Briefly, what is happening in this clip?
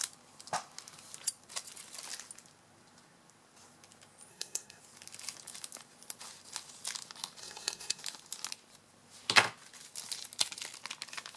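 Plastic packaging crinkling and rustling in bursts as a sheet magnifier is handled and unwrapped from its plastic bag.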